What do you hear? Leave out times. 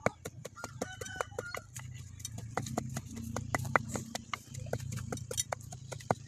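Wooden pestle pounding turmeric slices in a small mortar.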